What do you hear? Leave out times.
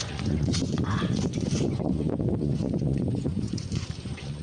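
Wind buffeting the microphone on an open boat: a loud, uneven low rumble throughout, with scattered faint clicks and rustles of handling.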